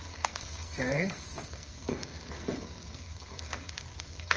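Food sizzling on a hot Blackstone flat-top griddle: a steady frying hiss with scattered small pops and crackles, and one sharper click near the end.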